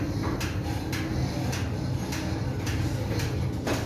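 Ship's engine-room machinery running with a steady low drone, under a regular series of sharp clicks about twice a second.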